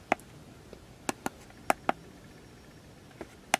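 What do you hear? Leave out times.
Keypad buttons on a YAWOA YA-101 OBDII scan tool clicking as they are pressed to step through its menus: about seven presses, most heard as a quick double click.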